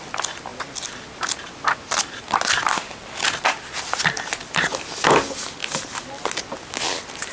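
Glossy magazine pages flipping and rustling as magazines are handled and moved, a string of sharp paper crackles with a louder slap about five and a half seconds in.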